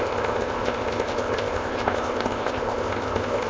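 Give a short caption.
Liquid boiling steadily, with a few small clicks.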